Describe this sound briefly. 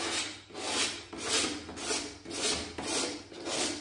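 Utility knife blade scraping the cut edge of a plastic headlight part, taking off the marks left by the grinder.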